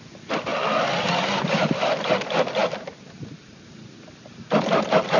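Battery-powered ride-on toy jeep driving over grass: its electric drive motors and plastic gearboxes run with a rattling whir, stop about two and a half seconds in, and start again near the end.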